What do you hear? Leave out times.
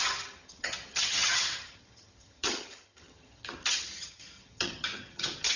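Hand tools and metal transmission parts of a Chrysler 48RE automatic transmission clanking and scraping as it is taken apart.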